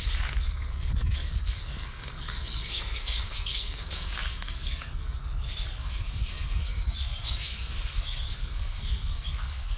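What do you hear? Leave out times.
Small birds chirping and twittering in many short calls, over a steady low rumble.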